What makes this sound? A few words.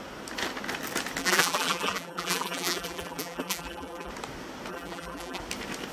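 puppy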